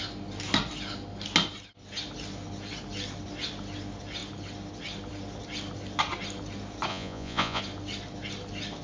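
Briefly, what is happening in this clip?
Steel kitchen knife edge stroked back and forth on a wet whetstone, sharpening and polishing the bevels.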